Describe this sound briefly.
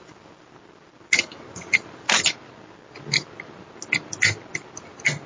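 Irregular clicks and light plastic knocks from a DTR 455 LT aluminium tripod's plastic head and phone-holder clamp being handled and fitted.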